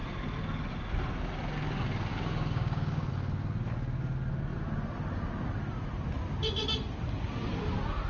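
Street traffic: a passing three-wheeled tuk-tuk's small engine makes a low steady hum, loudest from about a half to four and a half seconds in. A short high beep, like a horn toot, sounds about six and a half seconds in.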